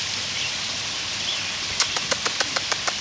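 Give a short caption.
Outdoor yard sounds.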